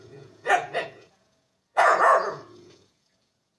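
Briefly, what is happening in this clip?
Dogs barking: about a dozen barks in short runs.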